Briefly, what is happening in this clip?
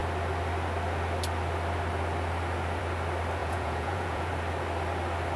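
Bombardier Q400 turboprop airliner in cruise, heard from the cockpit: the propellers and engines give a steady deep drone under a constant rush of airflow.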